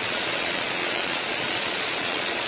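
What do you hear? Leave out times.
Heavy rain pouring steadily, a dense, even hiss with no let-up.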